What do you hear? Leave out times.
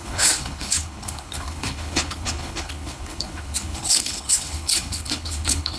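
Close-miked chewing of chili-fried pork and shrimp: a run of irregular wet mouth clicks and smacks, over a faint low hum.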